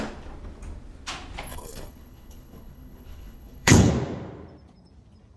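Apartment front door opened with a loud clunk at the start, a few lighter knocks, then the door slammed shut about four seconds in, its bang dying away quickly.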